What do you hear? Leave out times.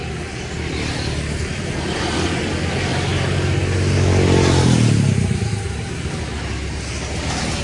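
Motor vehicle traffic.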